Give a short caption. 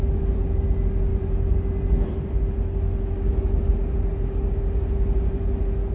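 A motor vehicle's engine running steadily with a heavy low rumble.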